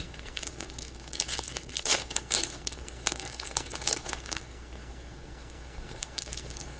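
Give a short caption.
Foil wrappers of 2021 Panini Contenders football card packs crinkling and tearing as they are opened by hand, in irregular sharp crackles.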